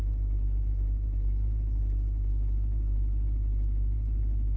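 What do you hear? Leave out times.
ATV engine running steadily under a constant low rumble while riding.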